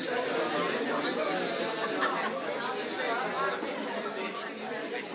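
Indistinct chatter of many people talking at once in a large meeting room, with no single voice standing out.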